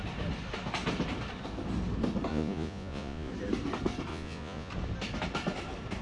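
Bangladesh Railway local train running, a steady rumble with frequent irregular clicks and clatter of wheels on the rails.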